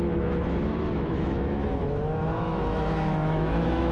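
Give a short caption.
Side-by-side UTV race engine, heard from on board, running hard on sand: a loud, steady drone whose pitch swings up and down as the throttle is worked.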